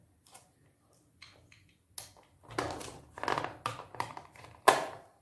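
Plastic clicks and rattles as a battery pack is handled and pressed into the battery compartment of a toy RC car's plastic chassis, ending in a sharp knock about five seconds in.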